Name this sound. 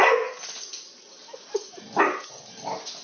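dog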